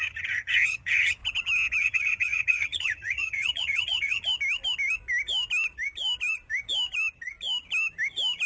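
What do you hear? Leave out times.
Chinese hwamei singing loudly: long, fast runs of rapid sliding notes.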